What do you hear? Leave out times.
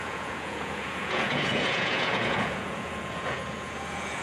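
Excavator demolishing a building.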